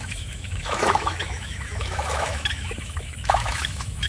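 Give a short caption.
Water trickling and dripping as a wet mesh net trap is lifted and shaken out over a stream, with scattered rustles and splashes from the net. Short high chirping calls from birds or frogs come and go in the background.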